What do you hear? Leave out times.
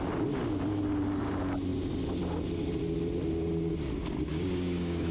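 Kawasaki ZX-6R 636 inline-four engine heard from onboard as the bike slows off the track.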